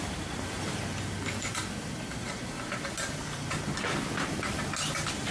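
Scattered light metallic clicks and taps as a tool and small parts are worked inside the open arm of a Bernina 217 sewing machine while a washer is pulled out, over a low steady hum.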